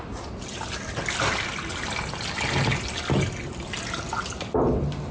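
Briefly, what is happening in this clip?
Thick cooking juices pouring and dripping from a tilted disposable aluminium tray onto meat in another foil tray.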